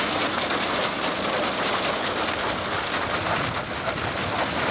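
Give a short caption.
Farm tractor engine running steadily as it pulls an antique grain binder cutting wheat, with the binder's moving parts clattering along with it.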